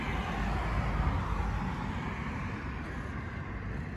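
Road traffic: a passing car's noise swells and then fades, over a steady low rumble.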